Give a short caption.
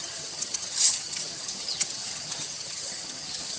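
Wood fire crackling, with scattered sharp snaps and pops from burning twigs and a green bamboo cooking tube, and some rustling and knocking as sticks and the tube are handled. A steady high hum runs underneath.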